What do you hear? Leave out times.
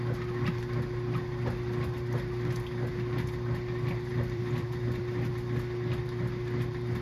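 KitchenAid washing machine running on its low speed setting, its motor humming steadily at an even pitch, with faint ticks now and then.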